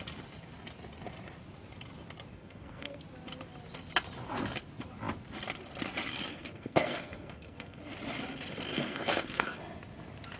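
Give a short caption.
Rusty steel 110 Conibear body-grip trap being handled and set by hand.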